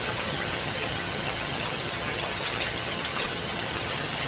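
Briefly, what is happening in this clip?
Heavy rain falling in a steady hiss.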